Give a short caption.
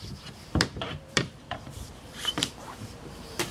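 Hockey sticks clacking against a ball hockey ball and a plastic shooting pad, with shots striking a goalie's pads: a dozen or so sharp knocks spread irregularly.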